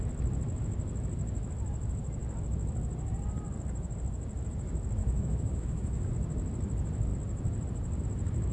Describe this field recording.
Waterfront Park, Beach at night, The sound of aircraft flying, Zoom H2n MS + XY